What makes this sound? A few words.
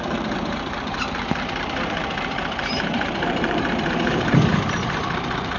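tractor engine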